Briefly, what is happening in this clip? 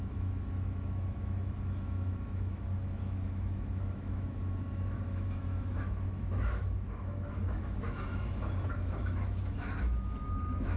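Excavator engine and hydraulics running steadily, heard from inside the cab.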